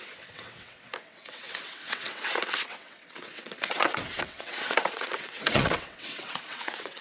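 Gift wrapping paper crinkling and rustling as a present is unwrapped, with scattered small clicks and two dull thumps about three and a half and five and a half seconds in.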